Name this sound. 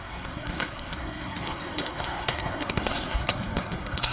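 clicks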